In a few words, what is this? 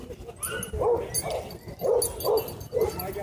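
dog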